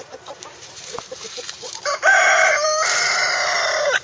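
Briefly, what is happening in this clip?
North Holland Blue chickens clucking softly while they scratch about.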